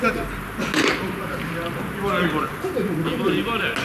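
A pitched baseball smacking into the catcher's mitt with one sharp crack about a second in, with a second sharp smack of a ball being caught near the end. Players' voices call faintly throughout.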